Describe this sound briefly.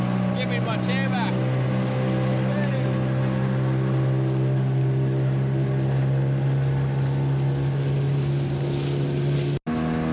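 Outboard motor on a small aluminium tinny running steadily under way, a loud even drone.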